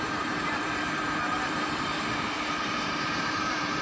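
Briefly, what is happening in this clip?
TEP70BS diesel locomotive running steadily, close by: a constant engine drone with a few steady whining tones on top.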